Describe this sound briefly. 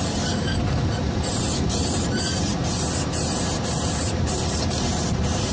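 Aerosol can of white touch-up paint spraying in a run of short passes, a steady hiss broken by brief pauses.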